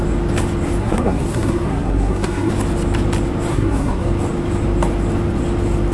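Paper and card inserts rustling and sliding as they are handled, with scattered light clicks, over a steady low hum.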